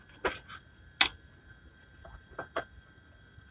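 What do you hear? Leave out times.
Screwdriver working the screws on the metal back panel of a Polytron mini hi-fi: irregular sharp clicks and scrapes of metal on metal, a dozen or so spread through.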